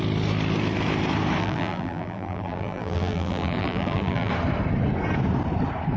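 Diesel locomotive engine running with a steady low drone, over outdoor noise. The sound changes abruptly just after the start and again partway through.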